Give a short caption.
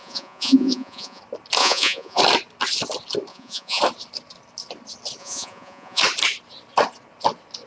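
Crop-A-Dile corner-rounding punch set for a 3/8-inch radius, snapping shut on paper corners: several sharp clicks, some in quick pairs, with lighter ticks of handling between.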